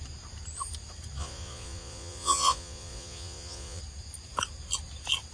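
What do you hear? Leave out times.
A macaque biting and chewing a crisp green vegetable, with four sharp crunches.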